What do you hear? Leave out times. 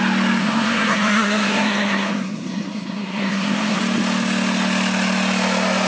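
Small petrol engine of a single-wheel power weeder running steadily under load as its tines till the soil between crop rows.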